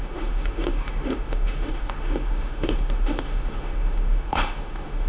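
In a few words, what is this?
clay chewing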